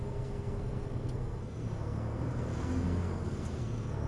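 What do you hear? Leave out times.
Caterpillar 6NZ inline-six diesel with a straight pipe and a stage 1 turbo, heard from inside the semi truck's cab as it pulls through the gears.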